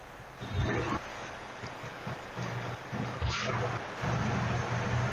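A cushion being tossed about in a room: a steady low hum with two short sudden noises, one about a second in and a louder, sharper one midway.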